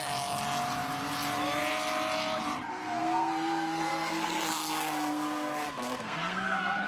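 Drift car engine held high in the revs while the tyres squeal through a slide, its pitch dropping about five and a half seconds in and climbing again near the end.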